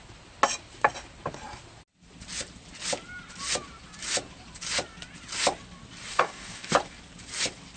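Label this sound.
knife chopping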